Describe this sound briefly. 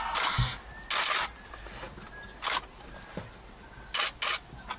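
Camera shutters clicking at irregular intervals throughout, some as single frames and some in quick bursts of several.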